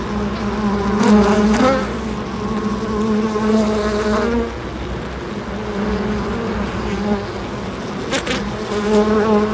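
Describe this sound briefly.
Honeybees buzzing close by inside the hive, a hum that swells and fades in waves as bees move near and away. A few soft ticks are heard along the way.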